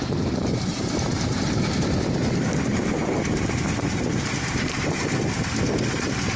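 A 1923 Moon car's engine running steadily at idle, with a dense, rapid, even pulsing.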